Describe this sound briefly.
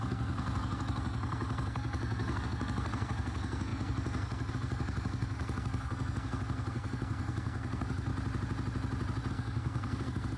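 Honda motorcycle engine idling steadily, a fast even chug of exhaust pulses that holds the same pitch with no revving.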